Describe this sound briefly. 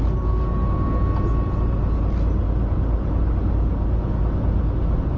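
Steady low rumble of a fishing boat's engine running at idle.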